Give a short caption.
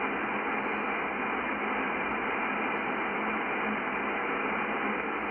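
Yaesu FTdx10 transceiver receiving the 20-metre amateur band at 14.198 MHz in upper sideband: a steady shortwave hiss, cut off sharply above about 3 kHz by its 3 kHz receive filter.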